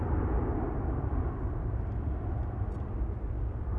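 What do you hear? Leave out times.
Boeing 777-300ER's two GE90-115B turbofans at takeoff power as the airliner climbs away: a deep, steady rumble that slowly fades.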